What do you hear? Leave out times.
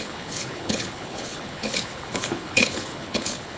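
Small plastic spoon stirring dry powder in a ceramic plate.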